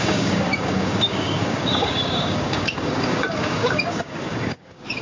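Hand-cranked aluminium screw juicer being fed peeled oranges, giving scattered metallic clinks and knocks over a steady hum of street traffic. The background drops away briefly near the end.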